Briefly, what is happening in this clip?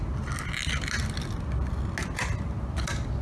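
Scissors snipping the thin plastic of a water bottle as the petal corners are rounded off: a string of irregular sharp snips.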